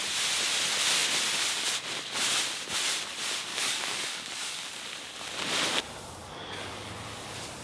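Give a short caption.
Perennial ryegrass and Kentucky bluegrass seed pouring from a sack into a plastic spreader hopper: a steady hissing patter with crinkles from the bag.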